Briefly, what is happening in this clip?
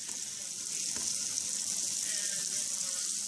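Steady high-pitched hiss.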